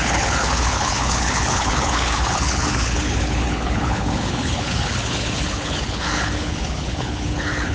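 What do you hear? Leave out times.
Steady low engine rumble, with a faint hum that comes and goes.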